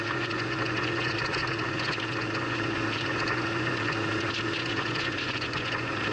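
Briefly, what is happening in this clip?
Motorcycle engine running at a steady cruise under a rush of wind noise.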